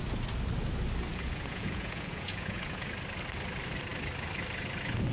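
Vehicle engine running steadily with a low rumble while rain falls, with scattered ticks of drops and a louder low rumble near the end.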